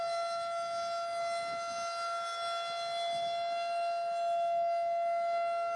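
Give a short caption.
Federal Signal 2001-130 rotating electromechanical siren sounding its steady alert tone in a siren test.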